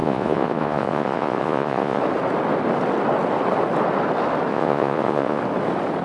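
Steady rushing of wind and water, with no distinct engine note or other event.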